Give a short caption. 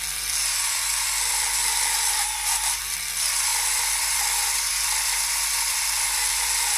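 Clatronic battery-powered nail file running steadily, its white rubber buffer attachment spinning against a fingernail to polish it: a steady high whirr that dips slightly a few times.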